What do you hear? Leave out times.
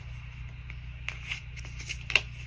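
A few light clicks and taps of tarot cards being handled in the hands, scattered and irregular, over a steady low hum.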